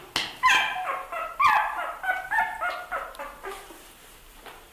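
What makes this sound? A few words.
animal cries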